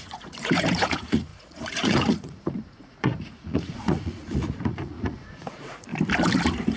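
Kayak paddling: irregular paddle strokes with water splashing and dripping off the blades, and a few sharp knocks in between.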